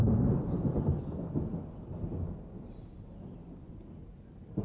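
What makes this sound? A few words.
rumble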